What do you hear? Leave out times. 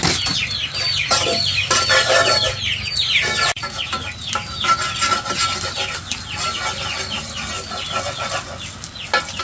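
Chickens calling continuously, a dense stream of short high peeping calls that fall in pitch, with scattered sharp knocks and clicks.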